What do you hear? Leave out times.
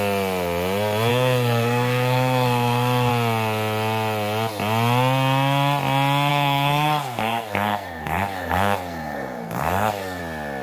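Two-stroke chainsaw at full throttle.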